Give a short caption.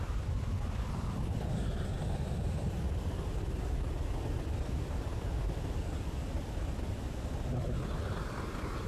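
River water pouring over a weir and rushing across rocks.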